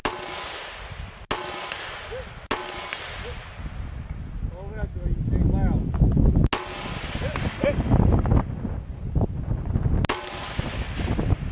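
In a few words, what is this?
rifle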